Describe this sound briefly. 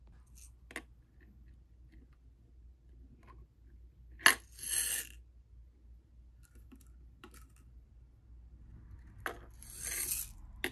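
Glass clinking and scraping against the glass globe of a plasma ball lamp: a few sharp clicks with short ringing scrapes.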